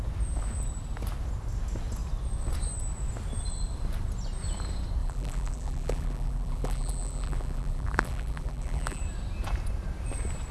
pond walk - Köln, pond walk
evening atmosphere, pond at "stadtwald" park, Cologne, may 29, 2008. - project: "hasenbrot - a private sound diary"